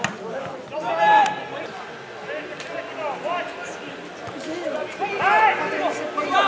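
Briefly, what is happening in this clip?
Players calling and shouting to one another during open play on a football pitch.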